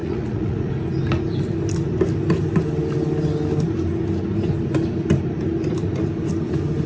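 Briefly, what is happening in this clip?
Plastic spatula stirring diced potato and chicken in a nonstick wok: scattered light clicks and scrapes against the pan.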